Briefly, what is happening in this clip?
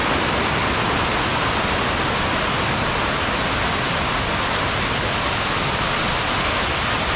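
Waterfall cascading over rock: a steady, unbroken rush of falling water.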